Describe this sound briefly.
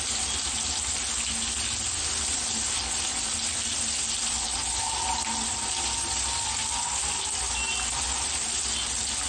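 Rohu fish steaks shallow-frying in oil in a nonstick pan, sizzling steadily with a fine crackle. A steady low hum runs underneath.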